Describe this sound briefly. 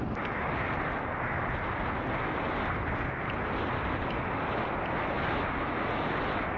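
Wind buffeting an action camera's microphone while a windfoil board rides at speed, with water rushing.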